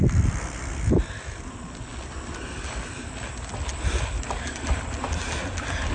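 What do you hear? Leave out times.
Bicycle riding over pavement.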